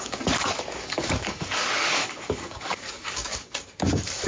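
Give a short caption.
Cardboard box and foam packing insert being handled and pulled apart: stretches of scraping and rubbing broken by several knocks.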